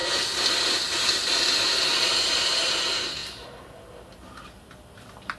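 A long drag on a single-coil rebuildable dripping atomizer, drawing air through it with both air holes open: a steady, rather noisy airy hiss for about three and a half seconds that then fades away. A small click follows near the end.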